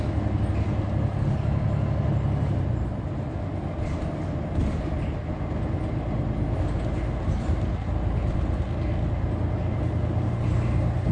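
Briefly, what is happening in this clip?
New Flyer XD40 Xcelsior city bus running: a steady low engine drone that swells and eases as the bus speeds up and slows, with a few sharp clicks or knocks.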